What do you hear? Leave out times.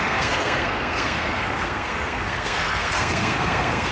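Ice hockey on a rink: a series of sudden scrapes and knocks of skate blades, sticks and pucks, each dying away in the arena's echo, over a steady rink hum.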